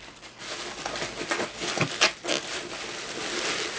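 Bubble wrap crinkling and rustling as hands pull a bubble-wrapped package out of a cardboard box, with a few sharper crackles in the middle.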